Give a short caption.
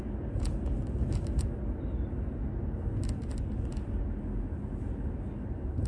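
A car's running engine and road rumble heard from inside the moving car.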